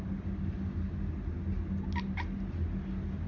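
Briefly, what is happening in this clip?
Tabby cat chirping at birds outside the window.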